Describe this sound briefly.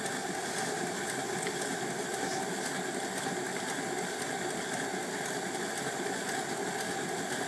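OO gauge model steam locomotive, a Bachmann GWR 4575 Class Prairie tank, running steadily forward: the small electric motor and gears whir, with a faint clicking from its loosely fitted vacuum pump, which wobbles on its etched brass shaft.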